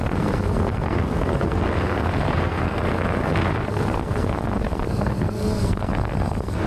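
DJI Phantom quadcopter's motors and propellers running steadily as it lifts off and climbs, heard loud and close from the camera mounted on it, with wind buffeting the microphone.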